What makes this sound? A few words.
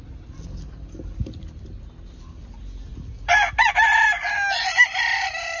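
rooster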